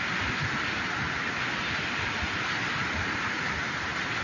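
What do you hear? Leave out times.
Floodwater pouring over a dam weir and churning below it: a steady, unbroken rushing of heavy white water.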